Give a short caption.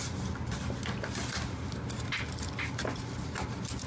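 Irregular sharp plastic clicks and taps from an HP EliteBook 8540P laptop's hard-drive access plate as it is slid into place and pressed down by hand, over a faint steady hum.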